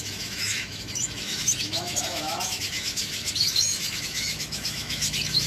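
Small birds chirping in thin, high tweets scattered throughout, over rubbing and rustling from a sunbird being handled in the hand as it flutters its wings.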